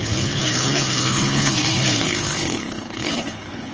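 Dirt bike engine revving hard, its pitch rising and falling on a steep uphill trail climb, then easing off and fading about two and a half seconds in.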